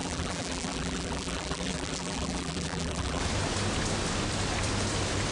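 Steady hiss and patter of falling water, like rain or water running in a tiled room, with a faint low hum underneath.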